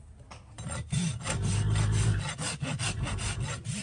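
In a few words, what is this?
hoof rasp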